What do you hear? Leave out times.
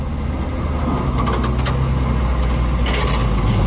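A loaded BharatBenz dump truck's diesel engine running.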